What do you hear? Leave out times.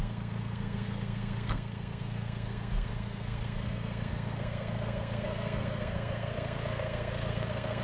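Tractor diesel engine running steadily while pulling a Rain-Flo 2570 plastic mulch layer.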